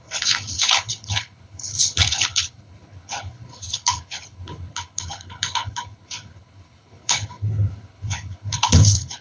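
Light, irregular clicking and rustling of small glass mosaic pieces and tape being handled on a plastic tray, with a louder cluster of clicks near the end.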